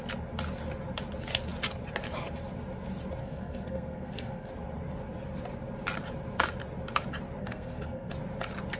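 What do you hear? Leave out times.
A deck of oracle cards being shuffled by hand: irregular soft clicks and snaps of the cards over a faint steady hum.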